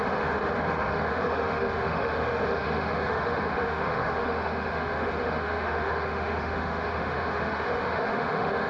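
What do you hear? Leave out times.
Black Hawk helicopter hovering: a steady, unbroken rotor and turbine engine drone that holds the same level throughout.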